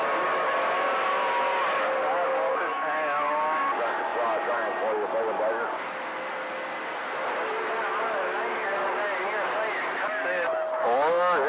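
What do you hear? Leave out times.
CB radio receiver tuned to channel 28 (27.285 MHz), carrying garbled, overlapping voices of distant stations coming in on skip. Steady whistling tones from competing carriers sit under the voices.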